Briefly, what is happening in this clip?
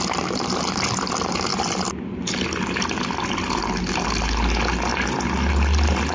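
Water being poured in a stream into a plastic-lined box of aquarium gravel and a plastic cup, splashing as it fills.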